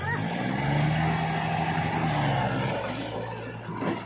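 Diesel engine of a Powertrac 434 DS Plus tractor working under load as it pulls a loaded mud trolley out through deep mud. The engine note climbs and holds for a moment, then falls back.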